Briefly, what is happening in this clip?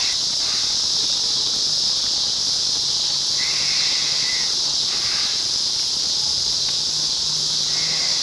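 Steady high-pitched chorus of insects.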